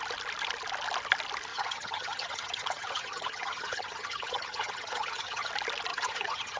乾溪, 成功里, Puli Township - Small streams
Stream sound
Zoom H2n MS+ XY